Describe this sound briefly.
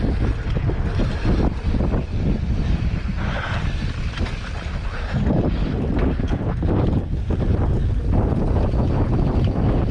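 Wind buffeting the microphone over a mountain bike rattling and its tyres rolling over a rough dirt trail, with many small knocks from bumps.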